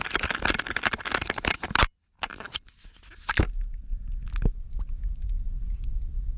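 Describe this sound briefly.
Close crackling and scraping of an action camera being handled and splashed at the water's surface.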